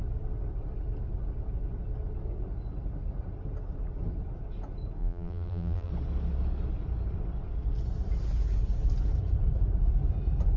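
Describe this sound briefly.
Steady low rumble of a car's engine and cabin, heard from inside the car as it idles and creeps forward in a toll-plaza queue.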